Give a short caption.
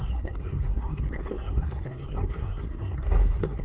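Boat riding choppy water in gusty wind: a steady low rumble of wind and water.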